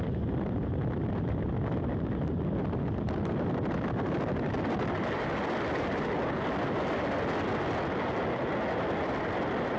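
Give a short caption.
Heavy wind buffeting the microphone of a boat running at speed, with the outboard motor and the hull on the water underneath.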